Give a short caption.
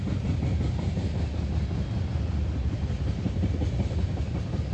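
Air horn of a CSX freight train led by two GE ES44AH locomotives, sounding a chord.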